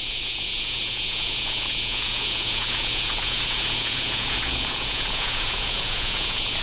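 Steady hiss of rain falling through the forest, with the Jeep Wrangler's engine running low underneath as it creeps along the track.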